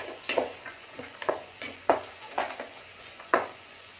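Wooden spatula scraping and tapping against a nonstick pan while stirring chopped onion and green bell pepper, about three strokes a second, over faint sizzling of the oil.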